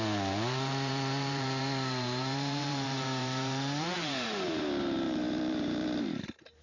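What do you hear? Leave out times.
Two-stroke petrol chainsaw, an AL-FA ALGC49 (a Chinese Komatsu Zenoah clone), cutting spruce under heavy load at the limit of its power. Its engine speed wavers and dips as it stumbles, which is put down to the fuel running low.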